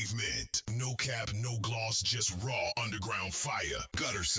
Speech > Solo speech
Hip Hop Style DJ Drops
Here is free dj drops with a Rap, Hip Hop and urban attitude for all djs to use on their next dj set or gig.